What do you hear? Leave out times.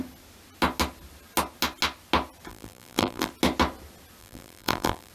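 Sharp clicks of small tactile push buttons being pressed on a 3D-printed plastic gadget, often several in quick succession, mixed with short bursts of rubbing and scraping as the hinged plastic device is handled and slid on a wooden tabletop.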